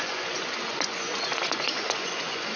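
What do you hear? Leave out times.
Steady hiss of rain falling on forest foliage, with scattered sharp drips and ticks and a few brief soft rustles.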